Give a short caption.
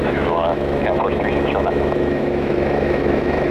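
Four Pratt & Whitney F117-PW-100 turbofans of a C-17A Globemaster III running at high power on the takeoff roll.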